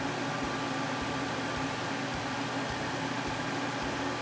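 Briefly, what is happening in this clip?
Bathroom exhaust vent fan running with a steady hum.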